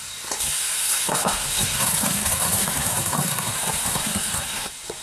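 Peppercorns being ground with a pestle in a white marble mortar: a gritty crunching and scraping of stone on stone that cuts off abruptly near the end.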